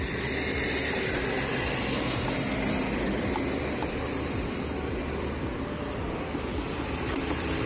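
A few light clicks of plastic and metal engine parts being handled under the bonnet, a couple about three and a half seconds in and a sharper one near the end, over a steady background hum.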